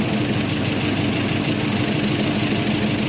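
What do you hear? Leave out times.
Repaired in-line fuel injection pump of an MTZ-80 tractor's D-240 diesel, driven by a test-bench motor and pumping fuel through the injectors at an idle setting: steady mechanical running.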